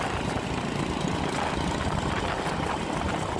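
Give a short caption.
Motorbike riding along a road.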